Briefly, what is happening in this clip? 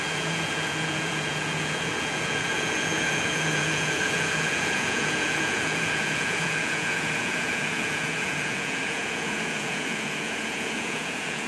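ETS electric train's traction motors whining as it pulls away from the platform.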